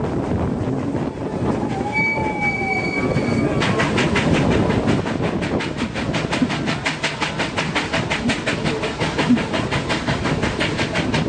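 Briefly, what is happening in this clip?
4-8-2 steam locomotive working its train, heard from a coach close behind.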